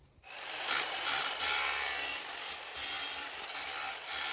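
Chicago Electric miter saw cutting through a 16-gauge sheet-metal plate: a loud, harsh, steady grinding rasp that starts suddenly about half a second in.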